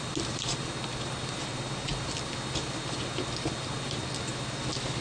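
A handful of faint, sharp clicks and taps: fingers and a small tool handling a laptop LCD panel's display-cable connector while lining it up, over quiet room tone. The loudest click comes near the start.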